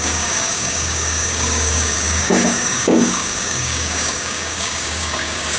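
Ghee and milk bubbling in a pan on the stove as they come to the boil: a steady low hum under an even hiss. Two short knocks come just before the middle.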